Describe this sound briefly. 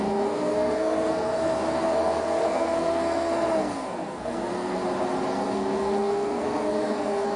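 Volvo Olympian double-decker's Cummins L10 diesel and ZF four-speed automatic gearbox pulling away under load, heard from inside the bus.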